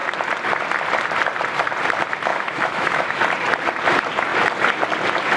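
Large audience applauding: dense, steady clapping with no break.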